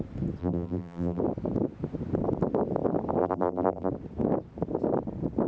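Wind buffeting the camera's microphone: a loud, gusty rumble that rises and falls unevenly.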